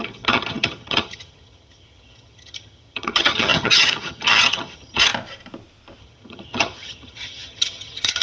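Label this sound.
washing machine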